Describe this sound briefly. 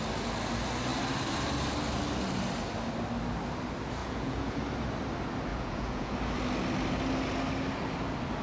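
Steady city road traffic from cars and buses, with engine tones rising as vehicles pull away and a few swells of tyre noise as vehicles pass.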